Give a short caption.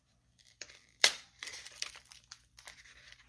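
Magic: The Gathering Core Set 2021 booster pack packaging being torn open by hand: crinkling wrapper with a few sharp rips.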